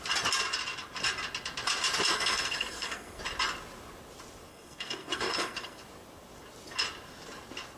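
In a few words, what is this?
tool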